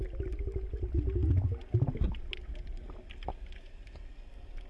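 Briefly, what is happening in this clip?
Underwater sound through a camera housing: a steady low rumble of moving water with faint droning tones that drift slowly in pitch.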